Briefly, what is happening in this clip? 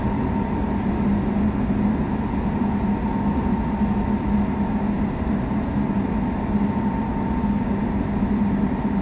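Running noise of Tobu train set 9152 on the subway, heard from inside the car, with the whine of its GTO-VVVF traction inverter over a steady rumble and hum.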